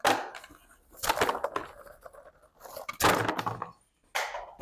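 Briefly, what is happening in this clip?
A backpack being rummaged and shaken out, with small boxes and cables knocking and clattering onto a wooden tabletop in an irregular run of knocks and rustles.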